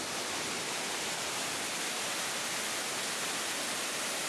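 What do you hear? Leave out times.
Waterfall pouring into a rock plunge pool, a steady, unbroken rush of falling and churning water.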